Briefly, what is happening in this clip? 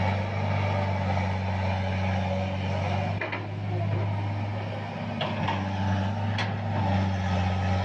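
Caterpillar excavator's diesel engine running steadily under load while digging and loading dirt.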